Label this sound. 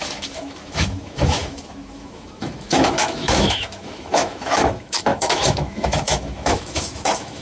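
knocking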